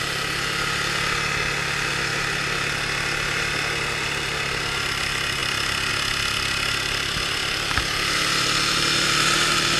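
Honda 400EX quad's single-cylinder four-stroke engine, bored 10 over, running steadily as the quad rides along, with no change in engine speed.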